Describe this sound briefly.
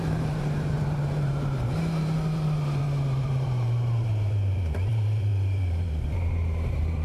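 Motorcycle engine running with wind noise, its pitch stepping as the rider shifts gears.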